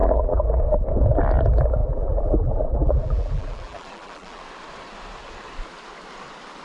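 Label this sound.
stream water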